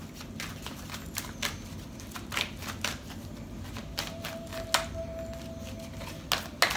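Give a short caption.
A deck of tarot cards being shuffled by hand, hand over hand, giving a continuous run of faint, irregular card clicks.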